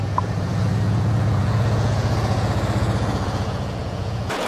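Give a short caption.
Vehicle convoy on a road.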